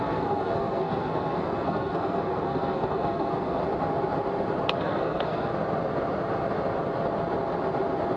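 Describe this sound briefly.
Steady in-flight cockpit noise of a Colomban Cri-Cri jet.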